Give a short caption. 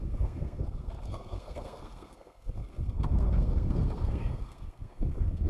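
Gusty wind buffeting the microphone in uneven rumbling surges with brief lulls, over water sloshing as a shovel is worked in a long hole cut through lake ice.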